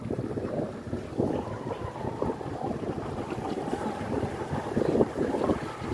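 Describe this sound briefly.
Wind buffeting the microphone over sea water slapping and splashing against the hull of a small open boat, steady throughout.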